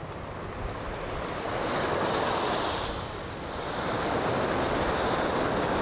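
Ocean surf breaking on a sandy beach, swelling louder twice as waves come in and wash up.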